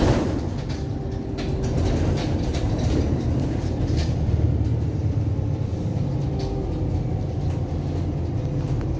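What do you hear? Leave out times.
VDL SB200 Wright Pulsar 2 single-deck bus on the move, heard from inside the saloon: a steady low engine and road rumble with frequent clicks and rattles from the body and fittings.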